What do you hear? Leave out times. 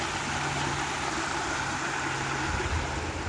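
Water of a man-made rock waterfall rushing and splashing steadily over stones into a shallow pool.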